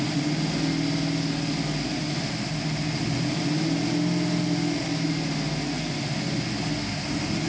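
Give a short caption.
Ford 351 SVO small-block V8 running on its first start-up.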